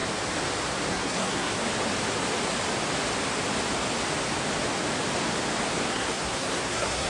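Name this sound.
waterfall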